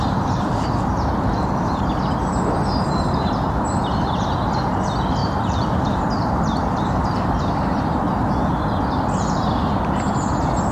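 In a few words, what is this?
birds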